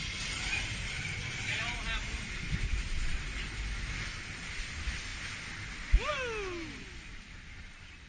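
Log-flume water rushing steadily around the log boat in its trough. About six seconds in, a knock is followed by a voice calling out with a falling pitch.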